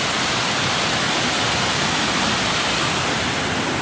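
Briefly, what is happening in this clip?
Shallow mountain stream rushing over rocks in a steady, even rush of water.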